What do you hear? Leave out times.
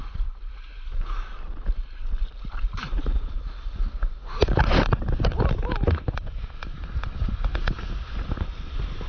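Sea water slapping and splashing against a paddleboard just below the microphone as it rides the swell, with wind buffeting the microphone.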